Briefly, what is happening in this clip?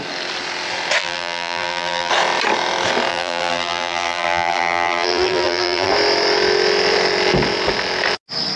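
Car driving.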